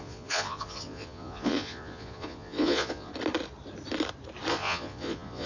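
A person biting into a thick, crisp cassava cracker (opak) with a sugar topping: two sharp crunches at the start, then irregular crunching as she chews.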